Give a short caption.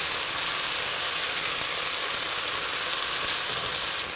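Stir-fried water spinach and garlic sizzling steadily in a hot nonstick frying pan, with the burner just switched off.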